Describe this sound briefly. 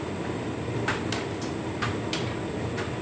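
Hotpoint Ultima S-Line tumble dryer running a Standard Cottons cycle: a steady hum from the motor and turning drum.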